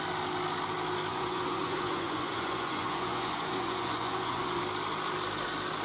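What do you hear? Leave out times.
Tractor diesel engines running steadily under load as the tractors pull through deep mud.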